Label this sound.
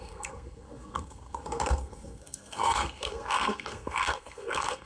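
cornstarch chewing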